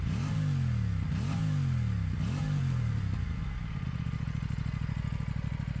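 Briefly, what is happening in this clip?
Aprilia RS 457 parallel-twin engine firing up, settling to a steady idle.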